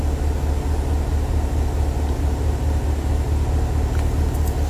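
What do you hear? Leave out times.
Steady low rumble inside a vehicle's cabin, a constant drone with no rise or fall.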